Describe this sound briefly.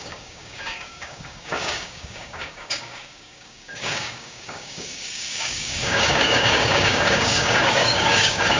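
Ruston steam excavator working under steam: a few scattered short knocks and puffs.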